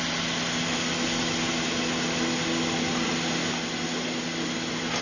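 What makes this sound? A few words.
cutting machine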